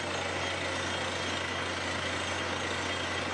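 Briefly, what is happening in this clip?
Truck-mounted compressor borewell drilling rig drilling: a loud, steady mechanical din with a low hum beneath it, as compressed air blasts rock dust and cuttings up out of the bore.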